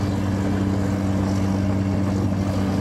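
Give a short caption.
Caterpillar D6R bulldozer's diesel engine running steadily under load as the dozer pushes soil with its blade.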